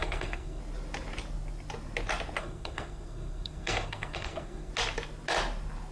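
Typing on a computer keyboard: irregular key clicks, with a few louder keystrokes in the second half.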